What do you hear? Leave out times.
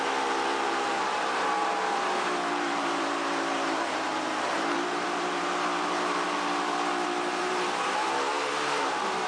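Riverboat engine running under way upriver.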